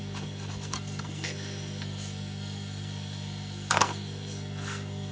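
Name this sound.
pry tool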